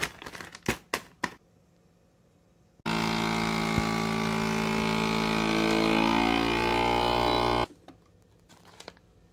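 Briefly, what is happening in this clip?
Plastic vacuum-seal bags crinkling and clicking as they are handled.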